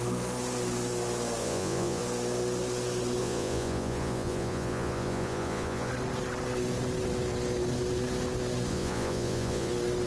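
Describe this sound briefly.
1993 Kawasaki 650SX stand-up jet ski's two-stroke twin engine running at a steady cruising speed over a steady rushing noise.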